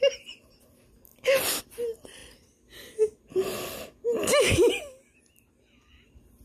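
People laughing in breathy, wheezing, gasping bursts, three short outbursts, the last and loudest with a high squealing laugh.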